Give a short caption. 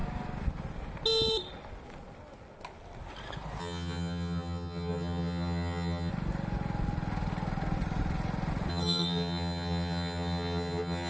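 Motorcycle riding over a rough dirt road: a steady low rumble of engine and road noise.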